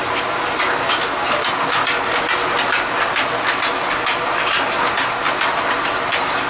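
Irregular light clicks and crackles from a thin plastic sheet being handled over wet acrylic paint, two or three a second, starting about half a second in and stopping shortly before the end.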